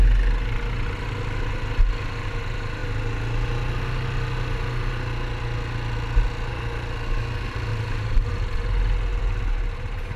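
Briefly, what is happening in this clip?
Yamaha ATV engine running steadily as the quad rides along a rough dirt trail, under a heavy low rumble, with a few short knocks and rattles from bumps.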